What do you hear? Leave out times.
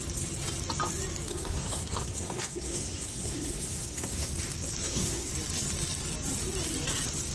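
Noodles and egg sizzling on a hot teppan griddle while a wooden spoon stirs and scrapes them.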